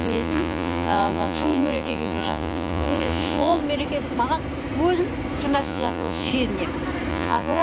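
A woman talking steadily, over a steady low background hum.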